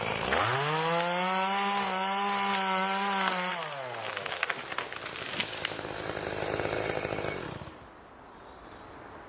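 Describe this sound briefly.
Two-stroke chainsaw at full throttle finishing a felling cut through a small dead tree.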